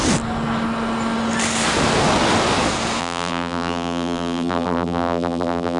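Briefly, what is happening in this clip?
SkyHunter RC plane's electric pusher motor and propeller running at a steady cruise, a constant hum over loud wind rush across the onboard camera.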